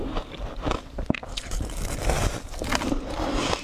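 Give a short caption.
A person biting and chewing a big chunk of refrozen freezer frost ice: continuous dense crunching and crackling.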